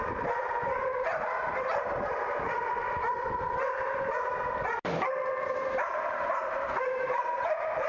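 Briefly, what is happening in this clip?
A pack of dogs barking and yipping over one another in a continuous din.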